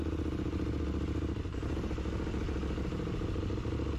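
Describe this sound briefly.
KTM 890 Duke's parallel-twin engine running steadily at low revs under slow riding.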